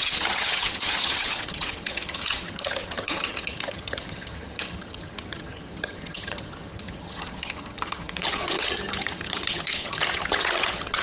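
Plastic piping bag crinkling and rustling as it is handled, in two spells: one at the start and a longer one from about two-thirds of the way in, stopping shortly before the end, with scattered small crackles between.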